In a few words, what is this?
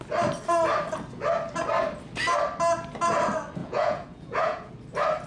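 dog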